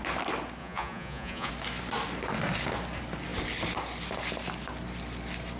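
Clear plastic bag crinkling and rustling in the hands, with irregular sharp crackles, as powdered borax is tipped out of it into a plastic tub.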